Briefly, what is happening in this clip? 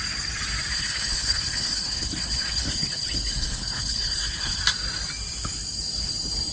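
Steady, high-pitched insect drone over a low rumble.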